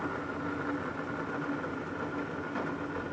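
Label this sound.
lathe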